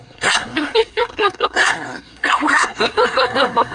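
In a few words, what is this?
dog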